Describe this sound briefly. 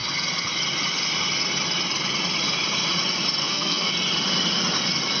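OO gauge model train running: a class 20 diesel locomotive model hauling a rake of HAA merry-go-round hopper wagons, a steady whirring and rattling of motor and wheels on track.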